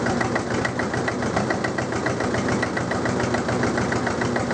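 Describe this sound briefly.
Drott 100 loader's diesel engine running steadily after a cold start, with a fast, even knocking beat. The engine is still cold and blowing thick white smoke.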